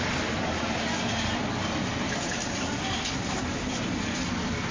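A steady mechanical rumble, like engines or machinery running nearby, with a low hum underneath.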